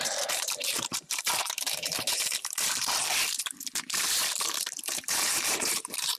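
Foil wrapper of a Bowman Draft baseball card pack crinkling and tearing as it is pulled open by hand: a dense, unbroken run of crackles.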